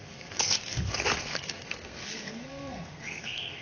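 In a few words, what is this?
knife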